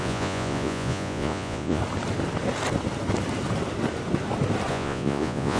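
Trimmed young-coconut husk pieces tipped from a basket into a conveyor hopper: a dense, continuous clatter of light knocks, with a few sharper knocks, over a steady noise.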